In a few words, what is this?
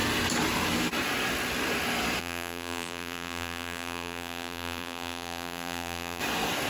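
robot vacuum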